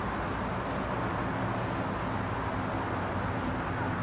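Steady road traffic noise: an even rush with a faint low engine hum underneath, unchanging throughout.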